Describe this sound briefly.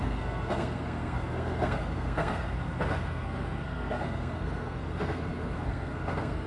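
Train running along the track: a steady low hum from the railcar.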